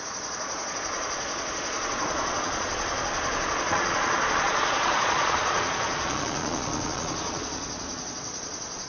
Melnice, Croatia - Sunday Melnice
AKG C414XLS - Blumlein